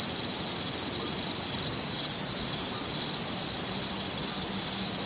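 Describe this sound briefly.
Crickets trilling: a faint, steady, high-pitched insect chorus.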